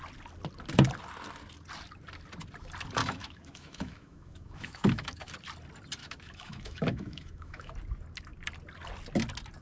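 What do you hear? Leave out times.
Knocks and clacks of handling on a small outrigger fishing boat, about eight of them at irregular spacing.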